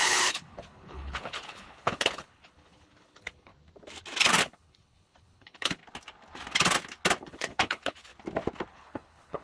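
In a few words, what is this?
drill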